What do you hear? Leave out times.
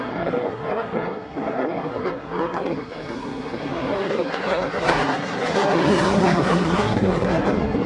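F-16 jet flying a low display with its afterburning turbofan engine running, a loud steady rush of jet noise.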